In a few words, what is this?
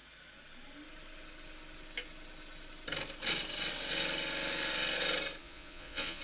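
wood lathe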